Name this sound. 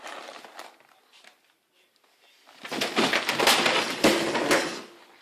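bag rustling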